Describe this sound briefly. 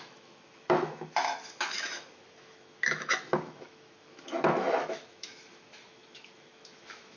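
A metal ladle clinking and scraping against a stainless steel pot and glass jars while hot brine is ladled over cucumbers for pickling.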